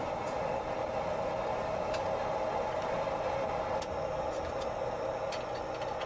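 Gas forge burning with a steady rushing noise, with a few faint ticks over it.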